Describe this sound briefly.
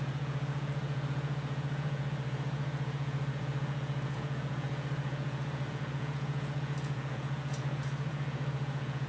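Steady low hum of a running electric motor in a workshop, unchanging throughout.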